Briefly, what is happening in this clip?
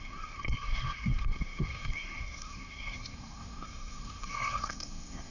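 Pool water splashing and gurgling around a hand-held camera as it plunges under the surface.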